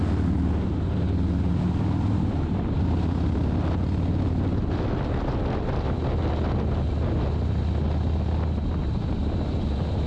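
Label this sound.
motorcycle engine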